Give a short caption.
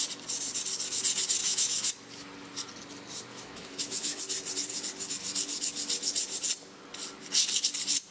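A damascus steel blade being rubbed by hand with a fine abrasive.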